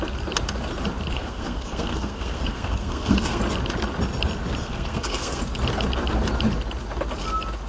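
Vehicle cabin noise while driving: a steady low road rumble with frequent small rattles and clicks.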